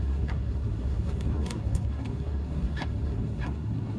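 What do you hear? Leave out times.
Jeep driving slowly over a rough dirt trail, heard from inside the cab: a steady low engine and road drone, with scattered light clicks and knocks as it rolls over the bumps.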